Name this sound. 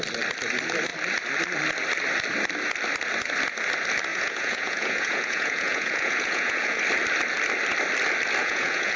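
applause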